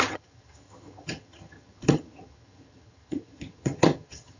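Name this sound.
plastic parts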